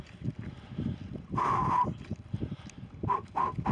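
A person's heavy, voiced breathing from hard exertion on a climb: one long strained exhale about halfway through, then three quick panting breaths near the end.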